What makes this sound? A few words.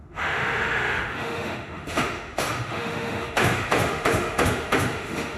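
canvas stretching machine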